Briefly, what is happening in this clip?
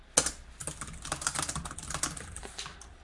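Typing on a computer keyboard.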